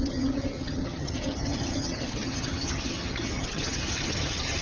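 Floured chicken pieces frying in olive oil in a wide pan over medium heat, freshly dropped in: a steady sizzle with scattered faint pops and crackles.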